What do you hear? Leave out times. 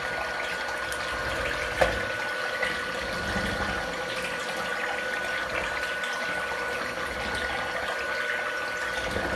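Electric hand mixer running steadily with a thin motor whine, its beaters whirring through instant vanilla pudding and milk as the mix starts to thicken.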